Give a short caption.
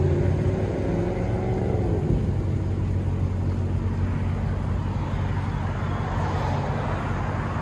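Dodge Charger Hellcat's supercharged 6.2-litre Hemi V8 running at low revs.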